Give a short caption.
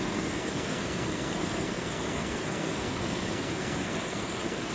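Steady rushing noise of a large waterfall, even and unbroken throughout.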